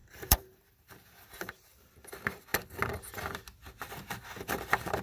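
Hands working the plastic parts of a headlight assembly and its screw-on dust cap: one sharp click about half a second in, then a run of small plastic clicks, taps and rubbing.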